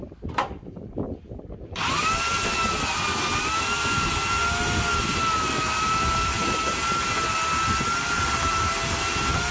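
Corded electric chainsaw switched on about one and a half seconds in after a few handling knocks, running with a steady high whine as it saws through a log. It is a test cut with a freshly refitted and tensioned chain. The motor is released near the end and its pitch drops as it stops.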